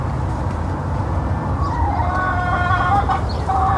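A game fowl chicken giving a drawn-out clucking call starting about halfway through, then a shorter call near the end, over a steady low background rumble.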